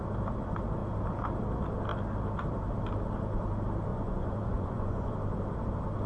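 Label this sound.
room noise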